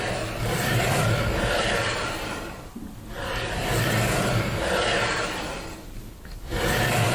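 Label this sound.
noise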